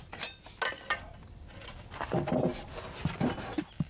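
Steel scaffold trestles being set up and wooden planks laid across them: a few sharp knocks in the first second or so, then a series of duller knocks and bumps from about two seconds in.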